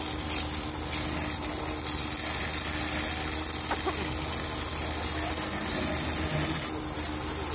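Water from fire hoses hissing steadily as it is sprayed onto a burning vehicle wreck, over a steady engine hum. The hiss eases about six and a half seconds in.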